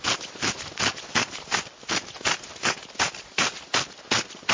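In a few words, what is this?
footsteps in snow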